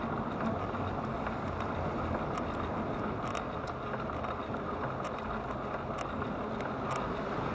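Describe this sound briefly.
Steady wind and road noise of riding a bicycle on the road.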